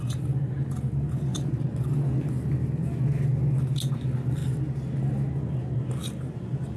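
Chopped onion being tipped and scraped into a glass bowl of grated potato, with a few light clicks and taps, over a steady low hum.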